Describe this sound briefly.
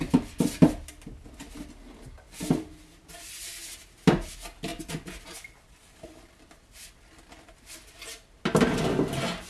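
A rolled sheet-steel tube handled and set down on a wooden workbench: scattered metallic knocks and clanks.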